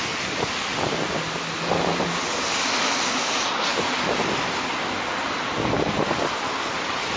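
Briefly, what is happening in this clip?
LM-99AVN tram.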